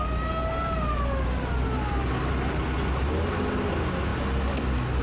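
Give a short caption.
World War II jeep engine running steadily as the jeep moves off.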